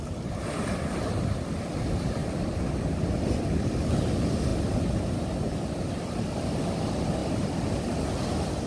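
High surf breaking and washing up the beach: a continuous rushing roar of waves that swells louder about half a second in, with wind buffeting the microphone.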